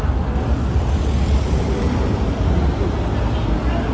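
Road traffic on a city street: a steady low rumble of passing cars.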